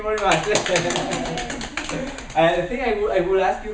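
People's voices in a small room, with a quick run of sharp clicks or taps in the first half.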